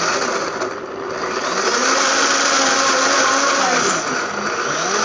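Countertop blender motor running, puréeing chopped onion, garlic, jalapeño and cilantro with oil and water into a green paste. The motor pitch starts low, climbs and holds steady from about one and a half seconds in, then dips briefly and climbs again near the end.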